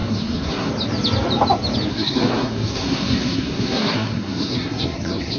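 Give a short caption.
Chickens clucking and small birds chirping in quick, high notes.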